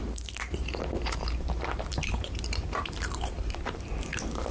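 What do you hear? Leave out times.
Close-miked chewing of a soft cream-filled bun, with bites, wet mouth sounds and many small irregular clicks.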